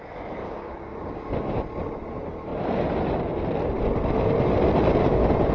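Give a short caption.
An Aprilia Sportcity Cube 250 scooter under way, its single-cylinder engine and road noise mixed with wind rushing over the microphone.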